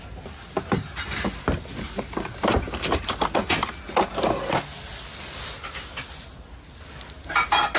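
Light clicks and clatter of disposable wooden chopsticks being taken from a chopstick box, with one sharp click about four and a half seconds in. Near the end comes a short run of chopsticks knocking against a ceramic rice bowl.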